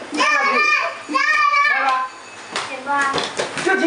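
Speech only: lively, high-pitched voices talking, with a short lull a little past the middle.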